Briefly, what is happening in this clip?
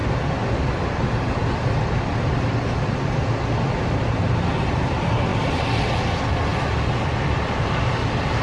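Freight train of covered hopper cars rolling past with a steady rumble of wheels on rail, mixed with cars hissing by on a wet road.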